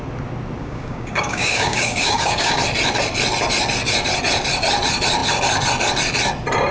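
Hand wire brush scrubbing a MIG weld bead on a steel plate in rapid back-and-forth strokes, about four a second, to clean off weld spatter. The brushing starts about one and a half seconds in and stops shortly before the end.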